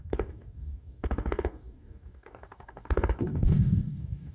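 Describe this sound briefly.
Automatic weapons firing in several short, rapid bursts.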